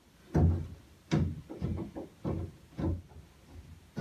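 A series of short clunks and knocks, about seven, as the metal parts of a car's convertible top frame are handled and fitted together.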